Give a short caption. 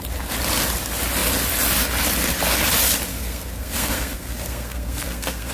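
Rustling and crinkling of a woven sack and dry debris as trash is stuffed into it and handled by hand, in an irregular run of short scrapes and rustles.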